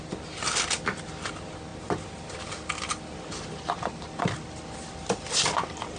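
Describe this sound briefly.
Irregular clicks, taps and crinkles as solid lotion bars are pushed out of flexible silicone moulds with plastic-gloved hands and set down on parchment paper.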